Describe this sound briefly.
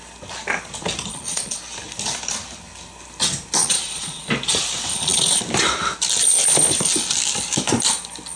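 Kittens playing on a hardwood floor: paws scampering and small toys knocked about, in scattered light knocks and skitters.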